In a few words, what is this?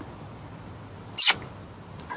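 animal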